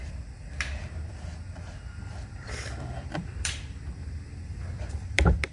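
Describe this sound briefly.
Paintbrush and painting supplies handled at a table: scattered light clicks and taps over a steady low hum.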